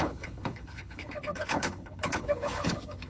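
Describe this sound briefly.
Gloved hands working rubber fuel hoses and spring clamps onto a small inline fuel filter: scattered clicks, scrapes and light metal jingles.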